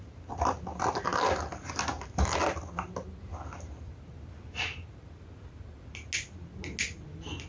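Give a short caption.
Paper and cardboard being handled.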